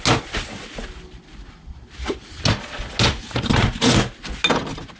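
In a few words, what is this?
TIG welder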